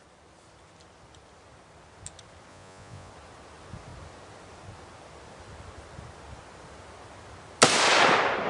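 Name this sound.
rifle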